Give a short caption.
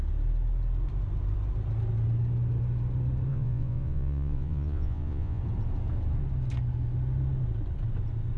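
Western Star tipper truck's diesel engine idling steadily, heard from inside the cab.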